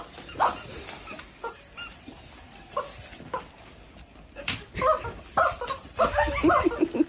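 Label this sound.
rubber chicken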